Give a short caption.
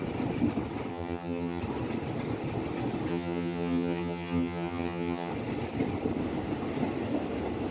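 Passenger train's wheels running over the rails, a steady rumble and clickety-clack heard through an open carriage window.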